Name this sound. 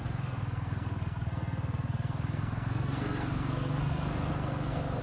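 motorcycle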